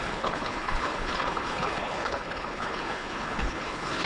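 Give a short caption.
Hockey players stickhandling pucks on a rink: irregular sharp clacks of pucks on stick blades over the steady scrape and hiss of skates on ice.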